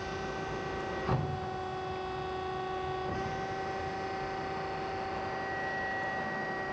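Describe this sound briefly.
Hyd-Mech S23-A automatic horizontal bandsaw running under power: a steady machine hum with several whining tones.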